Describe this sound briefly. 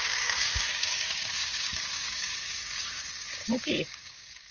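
Burger patties sizzling in a frying pan on a portable gas stove, an even hiss that slowly fades out.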